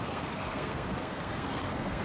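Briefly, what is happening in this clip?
Small surf breaking and washing up a sandy beach, with wind on the microphone.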